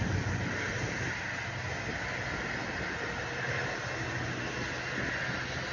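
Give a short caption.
MARC bilevel commuter coaches rolling past close by: a steady low rumble of steel wheels on the rails.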